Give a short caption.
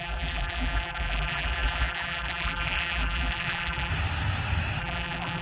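Jet airliner's engines at takeoff power.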